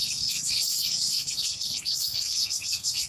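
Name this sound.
songbirds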